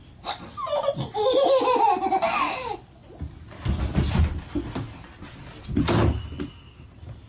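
A baby laughing in a run of high-pitched giggles for a couple of seconds, with a short, sharp sound about five and a half seconds in.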